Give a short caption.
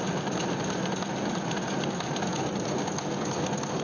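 Web-fed newspaper printing press running at speed, the paper web feeding through its rollers and folder: a loud, steady mechanical noise with no break.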